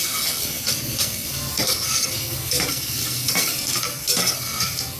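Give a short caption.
A steel spoon scraping and knocking against the inside of a pressure cooker as spiced peas and potatoes are stirred.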